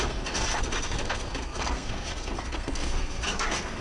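Patrol car cabin rattling and creaking over a steady low road and engine rumble as the car drives, with irregular sharp clicks throughout.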